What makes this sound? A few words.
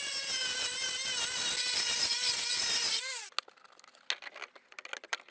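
power tool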